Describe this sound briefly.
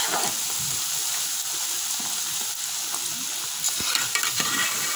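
Pieces of dough for daddies (chin chin) deep-frying in hot oil in a metal pan: a steady sizzle.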